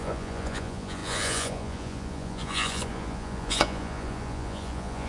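A scraper scraping body filler out of its can and wiping it off against a spreader: a few short scrapes, the longest about a second in, and a sharp tap about three and a half seconds in.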